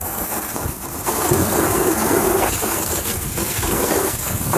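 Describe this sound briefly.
Garden hose spray nozzle jetting water into an empty plastic garbage cart, adding water to cleaning solution.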